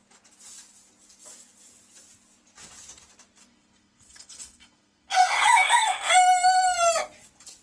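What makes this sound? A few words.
rooster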